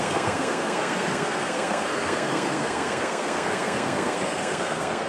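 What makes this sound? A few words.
stream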